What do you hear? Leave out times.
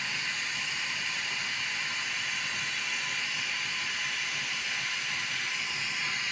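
Oxy-fuel brazing torch burning with a steady hissing flame, played on the copper pipe of a refrigerator compressor.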